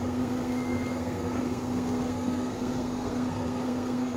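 Steady hiss of a gas stove burner and a lidded pan of chicken curry simmering, with a steady low hum underneath.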